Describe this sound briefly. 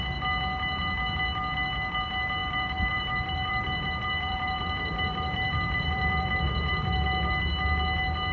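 Warning bells of a Dutch automatic half-barrier level crossing ringing continuously, a steady ringing of several tones, sounding while the barriers are down for an approaching train.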